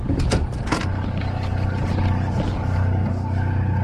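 Party boat's engine running with a steady low drone, with three sharp knocks within the first second.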